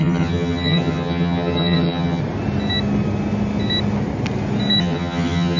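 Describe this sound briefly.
Brushless motors and propellers of a small FPV racing quadcopter whining in flight, the pitch rising and falling with throttle, over a low steady hum.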